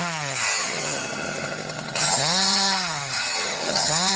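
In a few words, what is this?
chainsaw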